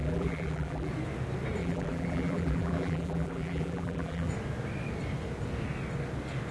Wind, birds, machine and a metallic ringing in Paljassaare White Tower
This is a stereo setup with UsiPro microphones plus a Geofon attached to a metal nail in a fence. So 3 channels.
Location is called Paljassaare White Tower in google maps.
It is late winter. There is a lot of wind. You can hear the birds that nest in this place and some heavy machinery turning around the soil. I have no idea why they do this. You can also hear a metallic ringing from a loose piece of metal in a nearby powerline post.
Recorded on a MixPre6.
geofon, wind